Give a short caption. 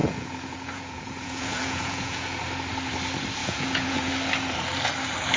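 JCB 3DX backhoe loader's diesel engine running steadily under hydraulic load while the backhoe digs.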